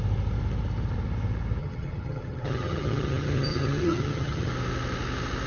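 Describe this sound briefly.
Diesel engine of a small dump truck towing a compact excavator on a trailer. It runs steadily and fades as the truck pulls away.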